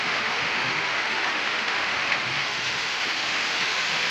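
Steady, even hiss of water.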